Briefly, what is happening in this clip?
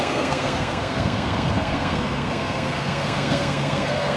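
John Deere crawler dozer working under load as it pushes dirt with its blade: the engine runs steadily with the crawler tracks clattering. A whine runs over it, dipping and rising slowly in pitch as the load changes.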